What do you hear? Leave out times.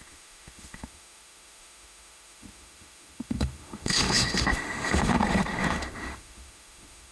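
An action camera being handled at close range.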